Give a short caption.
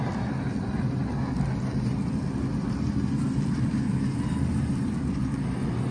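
Meat sizzling on a Korean barbecue tabletop grill over a steady low hum.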